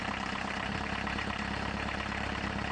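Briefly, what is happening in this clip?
1.6 litre turbo diesel VW Jetta engine idling steadily just after a cold start, with a rapid even clatter: a cold-sounding diesel.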